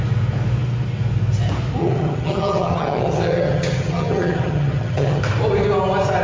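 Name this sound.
speech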